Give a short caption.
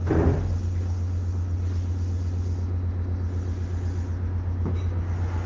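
Aboard a Meitetsu 3500 series electric train.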